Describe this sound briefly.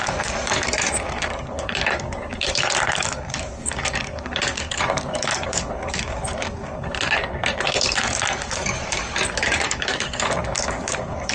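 Wooden marble machine running: 17 mm glass marbles rolling along wooden tracks and clacking against each other and the wood as they drop through the mechanism, an irregular stream of clicks and rattles.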